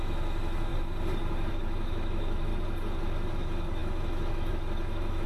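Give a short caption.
Detroit Diesel Series 50 diesel engine of a 1995 New Flyer D40LF transit bus running steadily, with a low rumble and a constant hum.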